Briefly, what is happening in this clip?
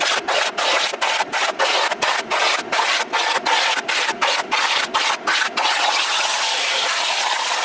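Plasma cutter arc hissing as a Cut50L torch cuts sheet metal.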